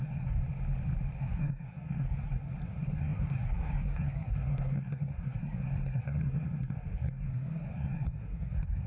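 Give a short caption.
Steady wind rush and tyre noise from a road bike riding at about 20–25 mph, picked up by a handlebar-mounted GoPro, with a deep rumble underneath and a few faint ticks.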